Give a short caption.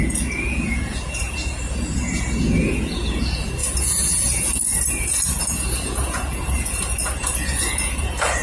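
Small birds chirping over a low steady hum from the idling Class 20 diesel locomotive.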